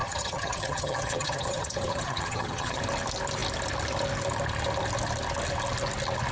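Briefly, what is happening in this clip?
Small tabletop water fountain running: water trickling and splashing steadily as it spills from one pot into the next and down onto pebbles.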